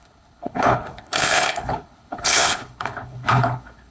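Ratchet socket wrench loosening a washing machine counterweight bolt: two runs of rapid ratchet clicking, each about half a second, with a sharp knock before the first run and another near the end.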